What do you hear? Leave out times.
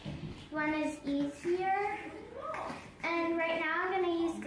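A child talking.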